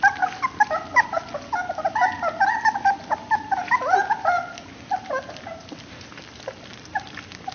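A litter of young puppies crowded around a food plate, giving many quick, high-pitched whines and squeals while they eat, with wet slurping underneath. The cries are densest in the first five seconds, then thin out.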